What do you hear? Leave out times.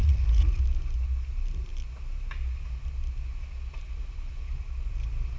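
Off-road 4x4 driving slowly over a rough trail: a low engine and drivetrain rumble that swells and eases, with scattered knocks and rattles.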